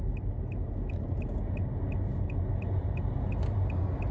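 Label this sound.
car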